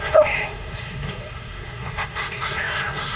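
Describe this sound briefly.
A Land Rover's engine running at low speed as it crawls down a slickrock slope, a steady low drone.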